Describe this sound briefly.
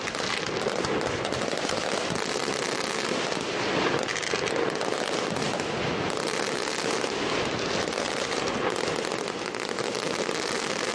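Fireworks display: aerial shells bursting in a dense, near-continuous barrage of overlapping bangs.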